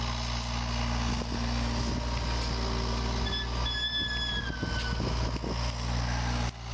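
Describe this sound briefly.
John Deere 35G compact excavator digging, its diesel engine running steadily under hydraulic load.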